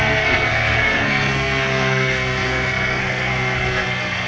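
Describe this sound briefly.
Small motorboat's engine running steadily under way, its pitch easing down slightly, over the wash of water past the hull and wind on the microphone.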